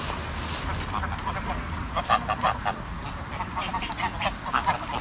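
Greylag geese giving short honking calls, a quick run of several about two seconds in and a few more towards the end.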